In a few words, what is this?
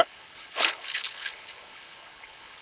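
aluminium foil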